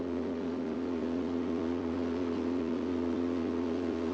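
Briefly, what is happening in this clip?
Motorboat engine running steadily.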